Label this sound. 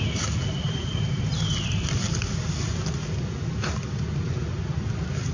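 animal call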